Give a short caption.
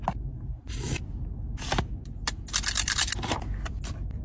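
Plastic spoon scraping and scooping soft-serve ice cream in a plastic dessert cup.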